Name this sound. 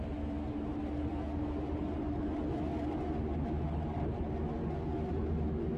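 propeller aircraft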